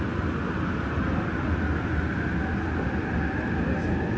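Yongin EverLine light-metro car running, heard from inside the cabin: a steady low rumble with a whine that rises slightly in pitch as the train pulls away from a station. The car is a Bombardier ART 200 driven by linear induction motors.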